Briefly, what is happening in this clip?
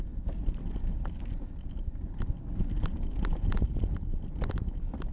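Hardtail mountain bike rattling over a rough, rocky forest trail, picked up through a camera duct-taped to the handlebars: a steady low rumble of tyres on the ground with frequent sharp knocks and clatters from the frame and bars.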